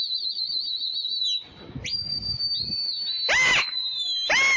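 Loud, piercing hand whistles blown by pigeon flyers to the circling flock: a warbling, trilled whistle that stops about one and a half seconds in, a second held whistle from about two seconds in, then two short, very loud shrill yells near the end.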